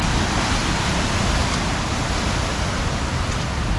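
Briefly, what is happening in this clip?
Wind buffeting the microphone over the steady wash of a rough sea's surf breaking against the rocky shore.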